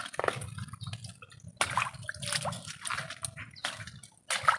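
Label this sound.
water splashing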